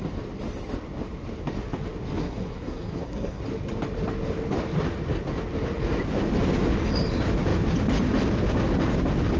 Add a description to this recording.
früjahr 07 morgens abfahrt des firmen eigenen kalk transport zuges an europas grösstem kalkabbaugebiet, project: :resonanzen - neandereland soundmap nrw - sound in public spaces - in & outdoor nearfield recordings